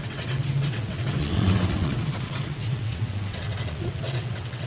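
Pen scratching across lined paper as words are written by hand, faint and irregular, over a low steady hum.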